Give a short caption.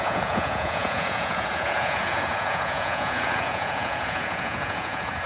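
A small helicopter idling on the ground after landing, its engine running and main rotor still turning, with a steady even sound throughout.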